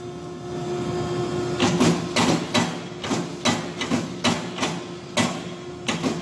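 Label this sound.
power hammer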